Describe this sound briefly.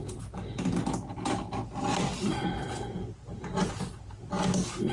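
Edge beveler scraping along the edge of thick double-layer bridle leather, shaving it in short, irregular strokes.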